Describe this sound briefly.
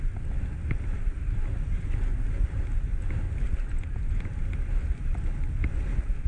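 Wind rushing over the microphone of a bicycle-mounted camera while riding, a steady low rumble mixed with tyre noise on pavement, with a few faint ticks scattered through it.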